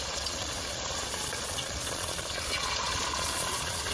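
Battered chicken strips deep-frying in hot oil in a wide metal pan: a steady bubbling sizzle with scattered small pops.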